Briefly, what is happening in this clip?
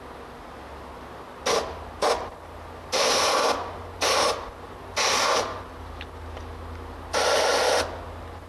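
Airbrush spraying black FW ink thinned with rubbing alcohol onto a latex mask, in short irregular hissing bursts as the trigger is worked.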